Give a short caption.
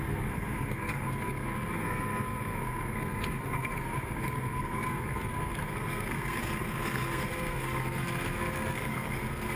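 Racing car engine at speed, heard from the open cockpit. Its note climbs slowly and eases back as the car goes through the corners, loud and unbroken.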